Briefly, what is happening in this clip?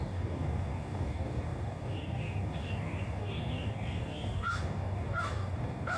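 Crows cawing, first in runs of three or four short caws.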